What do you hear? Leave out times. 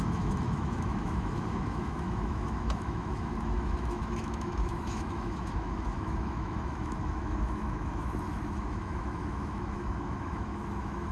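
Cabin sound of a Boeing 737 MAX 9 taxiing on CFM LEAP-1B turbofans at low power: a steady low rumble with a faint engine whine.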